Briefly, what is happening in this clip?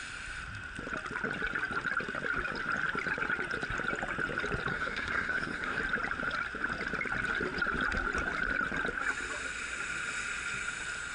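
Scuba diver breathing through a regulator underwater: a hissing inhalation.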